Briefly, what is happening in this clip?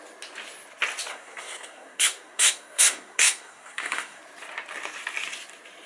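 Freshly sharpened Zwilling kitchen knife slicing through sheets of paper, a test of the edge's sharpness.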